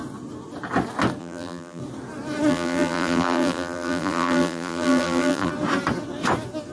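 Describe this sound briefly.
Honeybees buzzing faintly as they cluster on a dead European hornet, the buzz swelling and fading.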